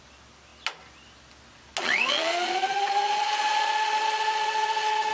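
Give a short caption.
Ridgid benchtop thickness planer: after a click, the motor starts with a quickly rising whine and settles into a steady high whine.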